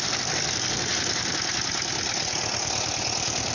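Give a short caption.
Ursus C-330 tractor's two-cylinder diesel engine running steadily as the tractor drives along, heard close up from the driver's seat.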